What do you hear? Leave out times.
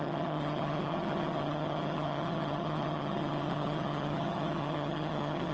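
Quadcopter drone's electric motors and propellers droning steadily, picked up by the camera it carries.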